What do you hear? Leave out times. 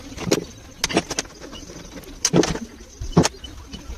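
Irregular clicks and knocks from hands and a screwdriver working the plastic engine shroud of a Stihl FS 260 brushcutter loose and lifting it off.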